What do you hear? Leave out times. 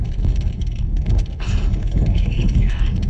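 Car cabin noise while driving: a steady low rumble of engine and tyres on the road.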